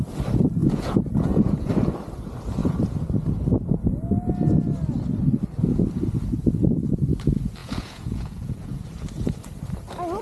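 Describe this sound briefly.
Skis scraping and sliding over snow in a run of turns, swelling and fading with each turn, over a low wind rumble on the camera's microphone.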